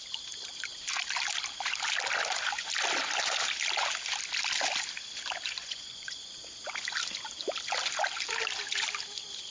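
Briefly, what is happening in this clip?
Water splashing and trickling in a series of irregular splashes, with dripping between them.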